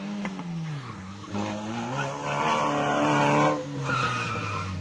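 Hatchback rally car's engine revving hard through a cone course, its pitch falling about a second in and climbing again, with the tyres squealing through the turns. It is loudest around two and a half to three and a half seconds in.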